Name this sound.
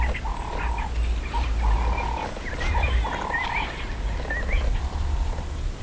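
frog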